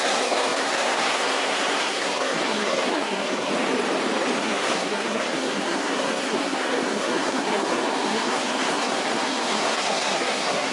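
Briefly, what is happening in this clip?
Steady rush of pumped irrigation water pouring and flowing.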